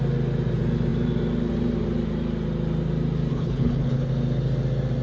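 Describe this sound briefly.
Zero-turn riding mower's engine running steadily as it mows, a steady hum that grows a little quieter as the mower drives off across the lawn and louder again as it comes back.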